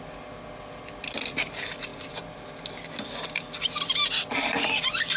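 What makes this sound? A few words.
sponge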